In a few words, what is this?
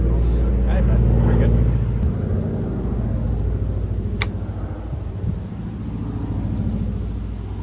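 golf club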